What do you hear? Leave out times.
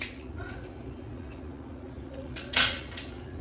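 Scissors snipping through a lock of wet hair: several short, sharp snips.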